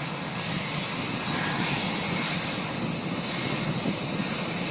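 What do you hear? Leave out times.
Boeing 757 airliner's twin jet engines at takeoff power as it rolls down the runway.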